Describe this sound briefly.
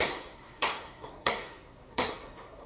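Polycarbonate LED lightsaber blades clacking together in a steady strike-and-block drill.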